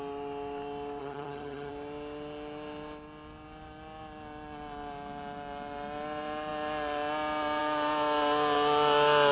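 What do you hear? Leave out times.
Petrol engine of a radio-controlled Fiat CR38 scale model plane in flight, a steady high-pitched drone. It fades as the plane flies off.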